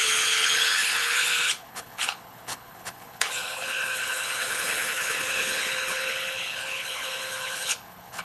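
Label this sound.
electric motor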